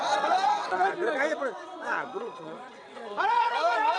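A group of men calling out and chanting together, their voices overlapping; the voices ease off about two and a half seconds in, then rise loud again near the end.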